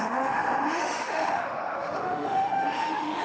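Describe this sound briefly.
Classic BMW 02-series rear-wheel-drive car drifting, its engine revving up and down over and over with tyres squealing and skidding on the asphalt.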